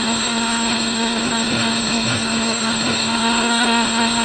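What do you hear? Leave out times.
Hubsan Spyhawk model plane's electric motor and propeller whining steadily in flight, heard from a camera mounted on the plane, over a rush of wind.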